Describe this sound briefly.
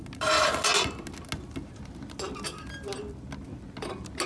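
Wood fire crackling inside a steel rocket stove: scattered sharp clicks and pops at irregular intervals.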